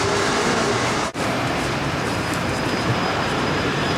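Steady outdoor background noise, a continuous hiss over a low rumble, that drops out for an instant a little over a second in.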